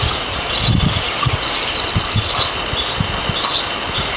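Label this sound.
bird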